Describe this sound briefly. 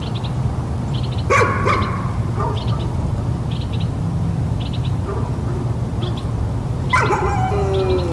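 A dog barking persistently: two long runs of rapid, pitched barks.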